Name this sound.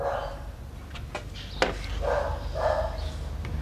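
barking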